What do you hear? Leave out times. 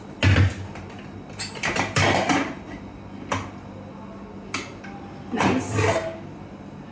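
Metal clanks and scrapes of an aluminium pressure cooker being handled and a steel ladle stirring cooked pea rice inside it: irregular knocks against the pot, some with a short ring.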